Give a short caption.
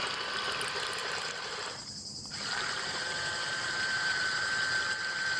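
Small electric motor of a Nikko Aquasplit 1/30-scale radio-controlled racing boat whining as the boat runs on the water. It cuts out abruptly several times and starts again, its pitch moving between a higher and a lower whine. A steady high hiss runs underneath.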